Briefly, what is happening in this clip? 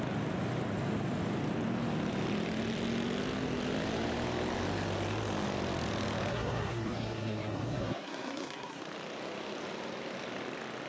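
Racing mini bikes' small single-cylinder engines at full throttle on a dirt track.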